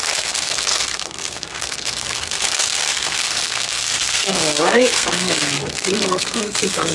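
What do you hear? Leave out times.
Plastic bags crinkling and rustling while jewelry is handled, almost without pause for the first two-thirds.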